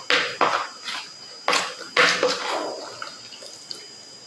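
Close-up mukbang eating sounds: a spoon scooping food from a plastic bowl and wet chewing, with four sharp, wet smacks in the first two and a half seconds, then quieter.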